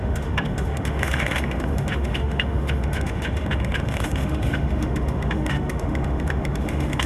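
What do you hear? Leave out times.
Wood fire crackling in a barbecue pit, with light clinks of chopsticks and metal cups on steel pots: many scattered sharp clicks over a steady low rumble.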